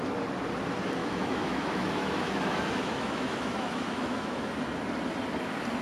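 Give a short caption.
A JR Central electric commuter train running through the level crossing.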